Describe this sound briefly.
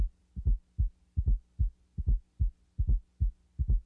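Recorded heart sounds.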